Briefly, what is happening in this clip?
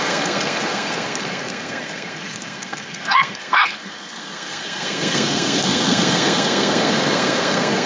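Surf breaking and washing up the beach in long swells.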